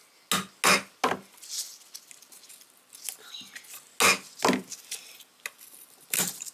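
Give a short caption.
A steel pick and gloved fingers working a rust-seized part loose from a Colt Vest Pocket pistol frame held in a wood-jawed vise.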